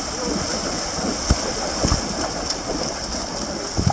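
Steady outdoor noise, wind buffeting the camera microphone, with a high hiss and a few low thumps about a second and a half, two and four seconds in.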